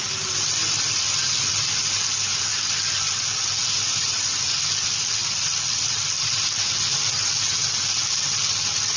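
Meat, sausages and skewers sizzling steadily on a hot cast-iron griddle plate, with a low steady hum underneath.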